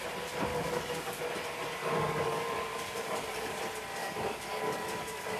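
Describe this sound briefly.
Scania N94UB Omnicity bus under way, heard from inside the saloon: the Scania DC9 9-litre engine running under a steady rumble of road noise and body rattle, with a few knocks over bumps.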